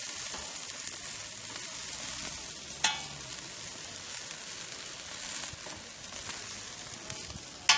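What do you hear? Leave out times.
Ostrich sausages and chicken kebabs sizzling steadily on a grill grid over charcoal, with a few sharp clicks.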